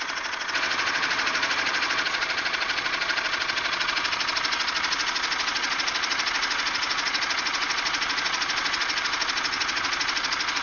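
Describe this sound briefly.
Cutaway Tata Sumo chassis training model, switched on at a wall switch, running steadily with its gears and shafts turning.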